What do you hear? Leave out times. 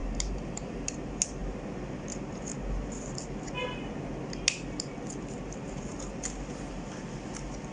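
Light, irregular clicks and scratches of hands handling small plastic and metal parts: the flat head cables being pushed onto the back of an Epson LQ-310 dot-matrix print head and the head fitted onto its carriage. A low steady hum sits underneath.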